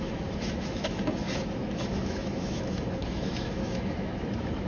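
Steady low rumble of a car heard from inside its cabin, with a few faint light clicks about a second in.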